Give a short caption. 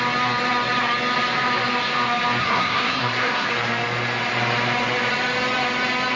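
Electric oscillating cast saw running steadily with a whine, its blade cutting through a leg cast; the pitch wavers a little as the blade is pressed and moved along the cast.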